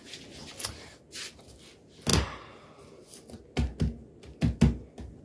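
A few scattered soft thumps and taps: the loudest about two seconds in, then a cluster of them about a second later. The sound of a phone being handled and moved while it records.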